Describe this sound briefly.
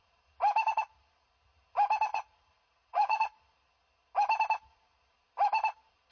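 Barbet calling.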